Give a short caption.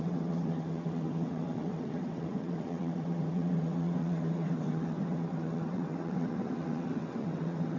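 Steady drone of a high-wing airliner's engines heard inside the cabin, with a strong low hum under an even rushing noise.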